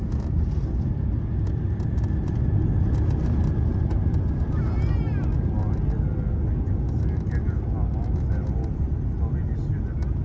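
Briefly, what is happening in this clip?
Steady low rumble inside an Airbus A350 cabin on the ground after landing, with indistinct passenger voices murmuring over it.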